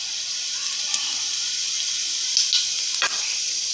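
Cumin seeds sizzling in hot oil in a kadhai: a steady frying hiss, with three sharp clicks about two and a half to three seconds in.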